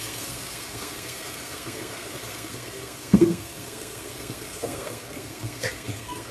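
Pork and yardlong beans sizzling steadily in a hot wok, with one short knock about halfway through.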